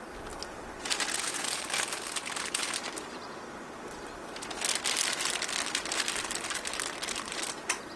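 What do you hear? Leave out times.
A plastic bag crinkling and rustling in three bursts as its contents are shaken out into a pot of boiling water, over the steady rush of a propane burner.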